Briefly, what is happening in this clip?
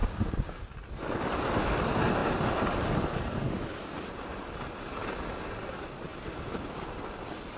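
Wind buffeting the microphone of a skier's camera during a fast run down a groomed piste, with the steady hiss and scrape of skis on the snow.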